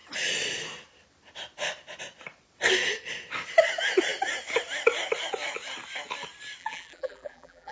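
A loud breathy huff, then several seconds of short, repeated gasping sounds like breathy laughter.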